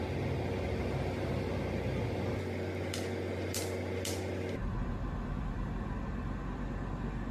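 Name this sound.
hum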